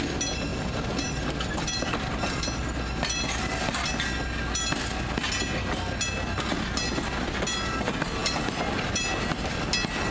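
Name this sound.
diesel locomotive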